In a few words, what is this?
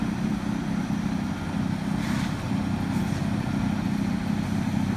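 truck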